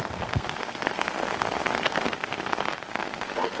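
Heavy rain falling steadily, a dense hiss full of separate drop hits. A woman's voice starts near the end.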